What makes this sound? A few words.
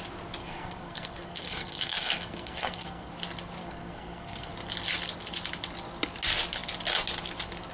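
foil wrapper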